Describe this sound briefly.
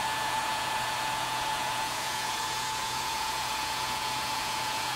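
Large DC cooling fan running from a bench power supply at about 60 V.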